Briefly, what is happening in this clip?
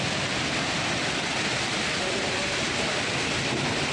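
Hail and heavy rain pelting an asphalt parking lot: a steady, dense rush of countless small impacts, with an occasional slightly louder single hit.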